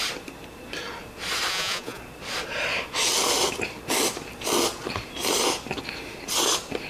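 A man slurping instant cup noodles: a string of airy slurps, about eight, the longest about three seconds in.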